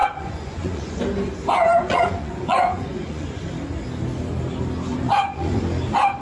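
A dog barking: six short, sharp barks, one at the start, three close together around two seconds in, and two more near the end, over a steady low background hum.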